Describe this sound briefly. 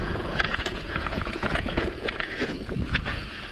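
Mountain bike descending a dirt trail at race pace: continuous rattling and clicking of the chain and frame, with low thumps from the tyres and suspension hitting bumps and roots.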